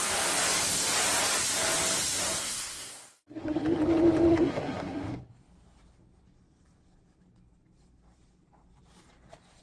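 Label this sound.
sewing machine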